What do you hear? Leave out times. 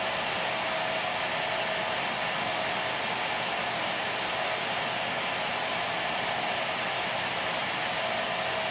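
Raimann woodworking saw running and cutting timber, a loud steady sawing noise.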